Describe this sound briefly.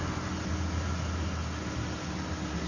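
Scania CN270UB city bus with its nine-litre five-cylinder diesel, heard from inside the passenger cabin as it drives: steady engine drone with road and body noise.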